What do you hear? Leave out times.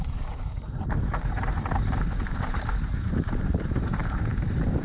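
Wind buffeting a helmet- or bike-mounted action camera's microphone while a mountain bike descends a gravel trail, with the tyres running over loose stones and short rattles from the bike.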